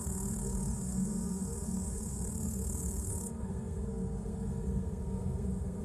small omni mics in two metallic tubes - remains from some kind of soviet kindergarten "toys"
Utenos apskritis, Lietuva, 19 August 2019, ~18:00